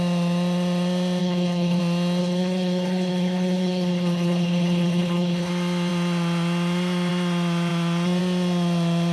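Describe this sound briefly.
Husqvarna 395 XP two-stroke chainsaw on an Alaskan sawmill with a 36-inch bar, running at full throttle as it rips lengthwise through a large sycamore log. Its steady pitch sags briefly a few times.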